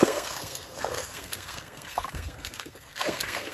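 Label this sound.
wading splashes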